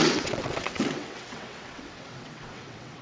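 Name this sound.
training mat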